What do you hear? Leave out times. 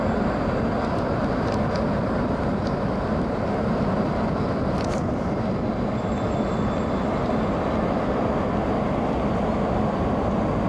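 A large car ferry's engines and thrusters run as it pulls away from its berth: a steady, loud low drone and churning rumble that holds even throughout.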